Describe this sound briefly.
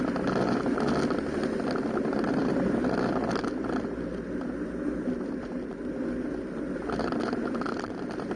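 Yamaha Cygnus X 125 cc single-cylinder four-stroke scooter running on the move, mixed with wind and road noise, the sound swelling and easing several times as the throttle opens and closes.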